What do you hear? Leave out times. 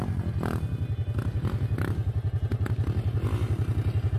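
Small off-road vehicle engine running at a steady idle, pulsing evenly, with a few short clattering knocks.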